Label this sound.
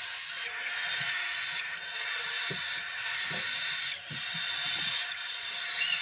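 budgerigar chicks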